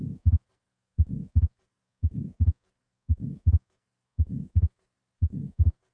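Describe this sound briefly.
Heart sounds of an atrial septal defect heard through a stethoscope.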